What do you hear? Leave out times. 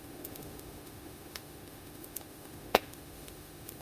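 Log bonfire burning: the wood crackles with sharp, irregular pops, several of them loud, over a steady faint hiss.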